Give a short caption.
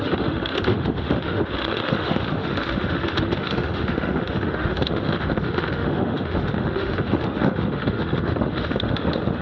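Vehicle riding on a wet road with wind buffeting the microphone.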